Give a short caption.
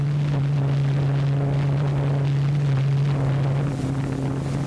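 Tarot 680 hexacopter's motors and propellers humming steadily in cruise flight, with wind gusting over the onboard microphone.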